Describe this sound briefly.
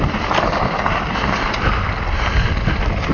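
Mountain bike descending a dirt trail: wind rushing over the microphone and tyres rolling over the ground, with many small knocks and clicks as the bike goes over bumps.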